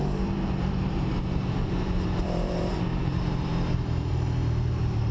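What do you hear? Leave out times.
Aprilia Tuono V4 1100 RR's V4 engine heard from on board while riding. The revs climb under throttle and drop off sharply several times as the rider accelerates and backs off through the bends, over a steady rush of wind and road noise.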